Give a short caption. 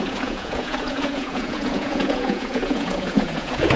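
Water running steadily down the rock into a canyon pool.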